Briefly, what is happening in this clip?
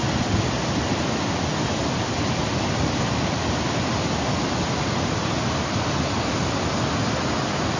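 Steady rush of a rain-swollen river pouring in white rapids over the edge of a low concrete causeway bridge.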